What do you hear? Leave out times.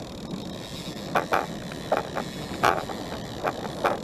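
Steady rushing noise of water and wind around a small fishing boat.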